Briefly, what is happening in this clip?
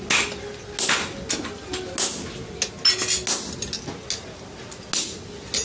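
A hand hammer strikes a handled cutting chisel set on the edge of a leaf-spring steel knife blade, which rests on a steel post anvil.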